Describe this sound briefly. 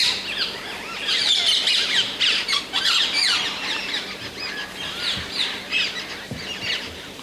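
Many small birds chirping and calling together in a dense chorus.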